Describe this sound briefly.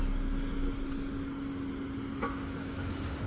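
LiuGong single-drum road roller's diesel engine running steadily as the machine drives over a dirt road bed.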